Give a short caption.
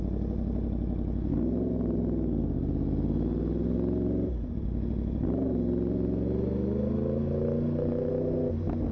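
Sport motorcycle engine running at low revs while the bike rolls slowly.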